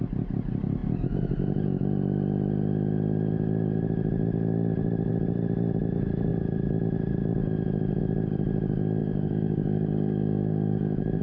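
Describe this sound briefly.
Motorcycle engine running steadily at low speed, heard close up from a camera mounted on the bike.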